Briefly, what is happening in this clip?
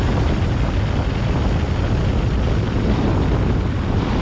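Steady wind buffeting the microphone over the rumble of a moving road vehicle, heaviest in the deep lows.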